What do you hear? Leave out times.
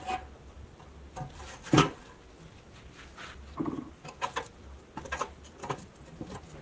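Pressed-steel toy truck cab handled on a wooden workbench: scattered clicks and knocks as it is set down and turned over.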